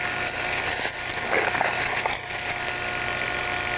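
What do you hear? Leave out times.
Dry brush and leaf litter crackling and rustling, with a few sharp clicks or snaps, over a faint steady hum.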